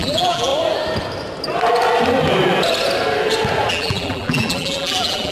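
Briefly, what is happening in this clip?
Live court sound of a basketball game.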